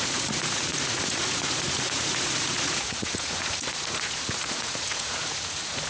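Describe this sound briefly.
Snow pellets (graupel) coming down hard, a dense patter of small ticks and taps.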